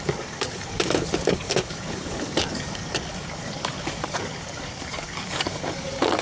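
Hand tools handled in a moulded plastic tool case. Scattered sharp clicks come as a utility knife is set into its slot, then a louder clatter near the end as a set of metal hex keys in its holder is pulled out of the case.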